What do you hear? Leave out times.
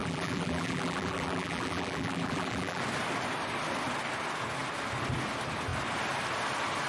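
Heavy rain pouring steadily, running and dripping off the edge of a roof.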